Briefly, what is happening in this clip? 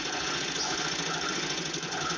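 Picot-edging sewing machine stitching a silk-thread edge on cloth, running steadily with a fast, even needle rhythm. The stitch is set very fine, between 0 and 1, so the work feeds slowly.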